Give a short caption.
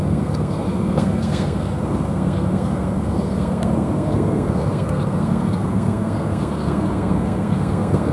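Steady low rumble of distant road traffic, with a few faint clicks.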